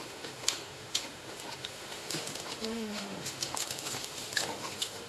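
Mealtime eating sounds: scattered light clicks and crunches of crisp bánh xèo and fresh greens being bitten and chewed, with dishes and chopsticks tapping now and then.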